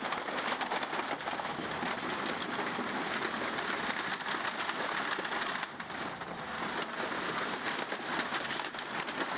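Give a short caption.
Continuous crackling and clattering of white plastic scrap being scooped, dropped and crushed by the bucket of a Hyundai HX220AL excavator, with the excavator running underneath.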